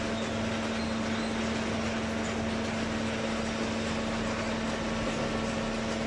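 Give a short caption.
Baling machinery running steadily: a constant hum over a dense rushing noise.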